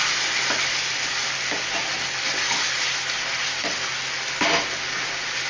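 Thick chicken curry sizzling and bubbling in a non-stick pan on a lit gas burner as a spatula stirs it, with scraping and a few sharp knocks of the spatula against the pan. The loudest knock comes about four and a half seconds in, and another about a second later.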